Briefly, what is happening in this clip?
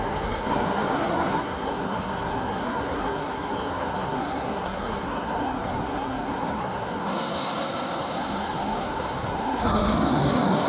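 Diesel multiple unit's engines running as the train passes.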